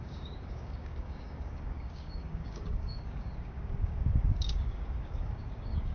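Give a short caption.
Small birds chirping over a low, fluctuating outdoor rumble.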